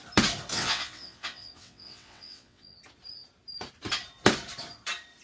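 Boxing gloves hitting a hanging leather punching bag: two hits near the start and a quick flurry of three or four about three and a half seconds in. Under them a faint high squeak repeats about three times a second.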